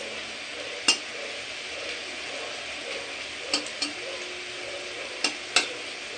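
Sliced garlic and dried red chillies frying in mustard oil in an aluminium kadai: a steady sizzle, with a few light clicks of a steel spatula against the pan as it stirs. Near the end, a loud metallic clang that rings on.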